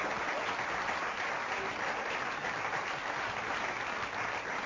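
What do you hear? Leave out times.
Studio audience applauding.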